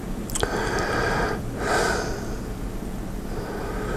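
A quiet room with a faint click about half a second in, then a soft breath out through the nose about two seconds in.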